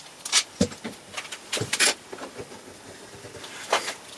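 Hands working an American Scale Co. cast-iron woodworking vise and its wooden jaw: a handful of separate sharp knocks and clicks. The loudest comes about two seconds in and another near the end.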